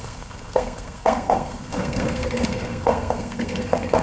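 A slotted spatula scraping and knocking against a non-stick pan as tomatoes are stirred into frying meat, about seven separate strokes. A low sizzle runs underneath.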